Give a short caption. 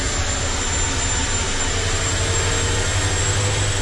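Komatsu HD605 mining truck's six-cylinder diesel engine and drivetrain running under way, heard from inside the cab as a steady low drone.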